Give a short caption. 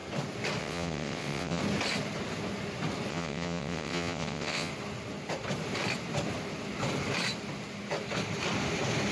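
John Deere 1433 four-string square baler running, heard close up at its knotters.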